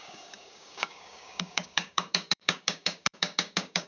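A single light knock about half a second in, then a quick run of light wooden knocks, about eight a second, from near the middle on. This is the dovetail tail board being tapped down onto the pin board to seat the joint for a test fit.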